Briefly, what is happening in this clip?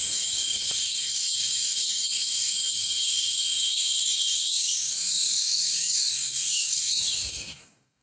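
T-Rex 450 RC helicopter tail rotor and its drive spinning at high speed with a high-pitched whine.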